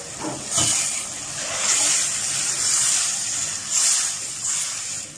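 Water poured into a hot steel pot of frying masala and beans, hissing and spitting as it hits the hot oil. The hiss starts about half a second in and comes in several surges, easing off near the end.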